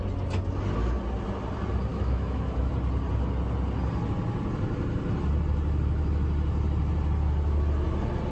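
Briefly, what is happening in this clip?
JCB Fastrac 3185's six-cylinder diesel engine running steadily while the tractor drives in reverse, heard from inside the cab.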